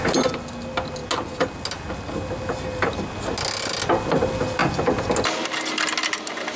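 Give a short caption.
Socket ratchet clicking in quick runs as a 9/16 nut is backed off the bolt of a mower deck's idler pulley, with small metal clinks of the tool.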